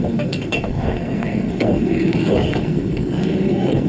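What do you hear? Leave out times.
Scattered light metal clicks and taps as clips are fitted to the steel frame of a hitch-mounted carrier holding a paramotor trike, over a steady low rumble.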